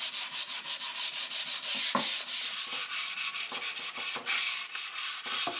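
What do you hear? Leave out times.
Mahogany being sanded by hand with 220-grit sandpaper: quick back-and-forth rasping strokes, in three stretches.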